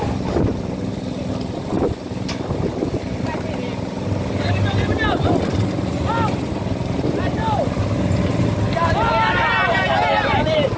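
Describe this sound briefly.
Fishing boat's engine running with a steady hum.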